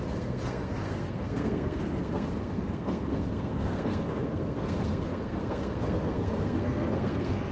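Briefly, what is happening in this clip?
Freight train cars rolling past, a steady rumble of steel wheels on rail with scattered sharp clicks as the wheels cross rail joints.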